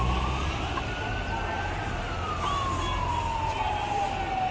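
Emergency siren wailing in a slow cycle: the pitch rises for about two seconds, falls for nearly three, and starts to rise again at the end.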